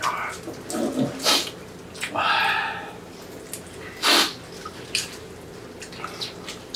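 Eating sounds of two people chewing roast pork belly and cold spicy noodles: scattered wet chewing and mouth noises, a short pitched sound about two and a half seconds in, and one sharp click, the loudest sound, a little after the middle.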